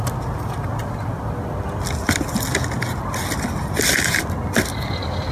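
Rustling and crackling as paperback books are picked up and handled, with a few sharp crackles between about two and five seconds in, over a steady low rumble.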